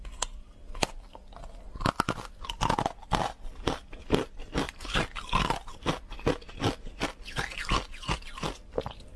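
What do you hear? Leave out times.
Ice dusted with matcha powder being bitten and chewed, a dense, continuous run of cracks and crunches.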